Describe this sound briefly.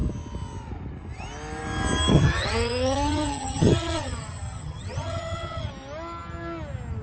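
Brushless electric motor and propeller of a small foam-board RC plane whining in flight, its pitch rising and falling.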